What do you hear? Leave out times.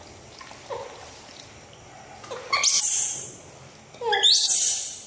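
Young pet monkey squealing.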